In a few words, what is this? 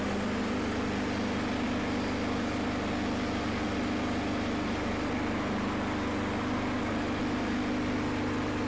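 lawn mower engine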